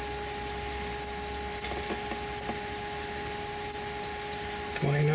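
Insects chirring steadily at a high pitch, over a faint steady hum.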